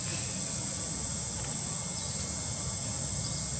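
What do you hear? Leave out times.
Insects droning in one steady high-pitched tone.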